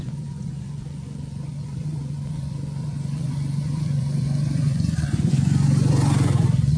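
A small engine running at a steady pitch, growing louder over several seconds as it comes closer, loudest about five and a half to six and a half seconds in, then dropping back a little.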